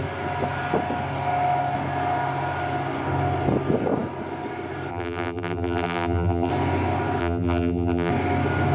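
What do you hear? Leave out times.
EMD SD39 diesel locomotive hauling a container freight train, its engine a steady low drone with a higher whine above it, growing a little louder as the train approaches.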